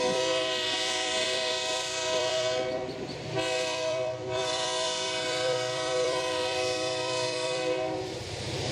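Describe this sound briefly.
Approaching Lake State Railway diesel locomotive's air horn sounding three long blasts, several tones at once, with the engine's low rumble underneath; it is the warning for the Willard Road grade crossing.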